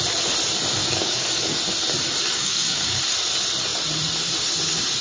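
Steady high hiss of a pressure cooker venting steam as it holds pressure, with faint scraping of a silicone spatula stirring onions in a frying pan.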